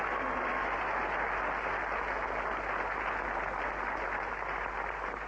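Studio audience applauding: a steady wash of clapping that thins a little near the end.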